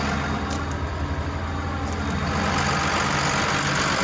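Caterpillar D5M crawler dozer's diesel engine idling steadily, growing louder about three seconds in.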